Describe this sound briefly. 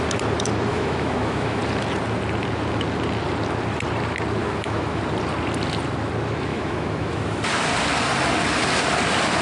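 Distant trains crossing the lagoon railway bridge: a steady low rumble mixed with wind and water noise.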